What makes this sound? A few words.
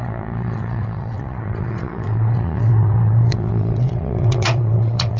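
motor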